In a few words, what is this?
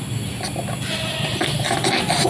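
kitten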